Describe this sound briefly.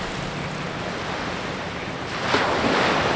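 Small ocean waves breaking and washing up over wet sand between rocks: a steady wash of surf, with four louder rushing surges as bigger waves come in.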